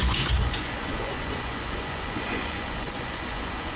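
A few faint computer keyboard keystrokes in the first second, then near silence broken by a single click about three seconds in.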